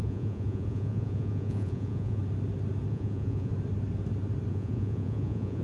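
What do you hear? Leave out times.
Steady low drone of an ATR 72-600 turboprop's engines and six-bladed propellers, heard inside the cabin in flight, with a strong even hum.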